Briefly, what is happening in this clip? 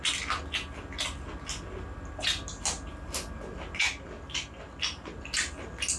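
Close-miked eating sounds.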